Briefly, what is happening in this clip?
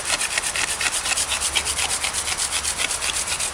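Hand-drill friction fire.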